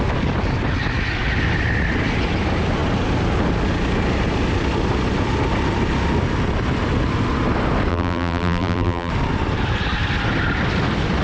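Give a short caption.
Sodi racing kart's engine running hard at racing speed, its pitch rising and falling as the kart brakes and accelerates through corners, under a steady rush of wind on the onboard microphone.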